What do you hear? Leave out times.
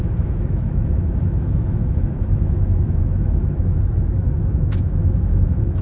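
Steady low rumble of a car driving, engine and road noise.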